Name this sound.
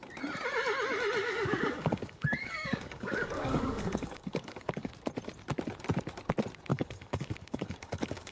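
horse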